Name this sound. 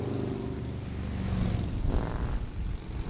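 motorcycle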